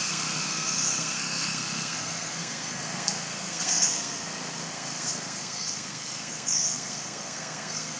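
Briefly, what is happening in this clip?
Forest ambience.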